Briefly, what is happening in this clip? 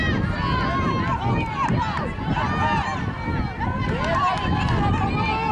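Many overlapping voices of soccer players and sideline teammates calling and shouting across the field during play, none clear enough to make out as words.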